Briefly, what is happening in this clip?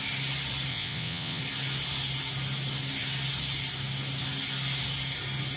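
CNC-converted Grizzly G0704 mill cutting aluminium with mist coolant: a steady hiss from the coolant spray over the steady hum of the belt-driven 2.2 kW water-cooled spindle.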